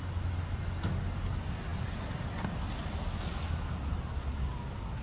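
Steady low rumble of road traffic, with a couple of faint clicks.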